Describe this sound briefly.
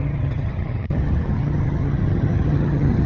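City street traffic: cars passing on a busy road.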